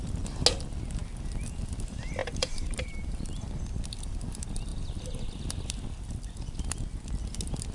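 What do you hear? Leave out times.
Wood campfire burning and crackling.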